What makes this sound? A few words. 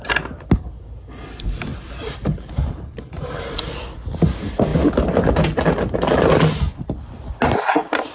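keyboard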